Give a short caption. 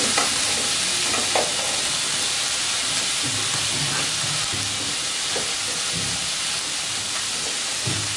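Onion and tomato sizzling steadily in hot oil in a frying pan.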